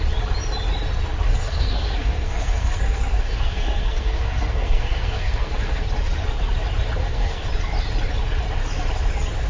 Thielenbruch, Köln, Deutschland - Kemperbach, forest ambience
Köln Thielenbruch forest, on a wooden bridge over creek Kemperbach, forest ambience in early spring
(Sony PCM D50, DPA4060)
21 March 2019, 17:05